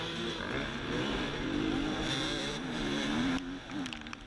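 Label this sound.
dirt bike engine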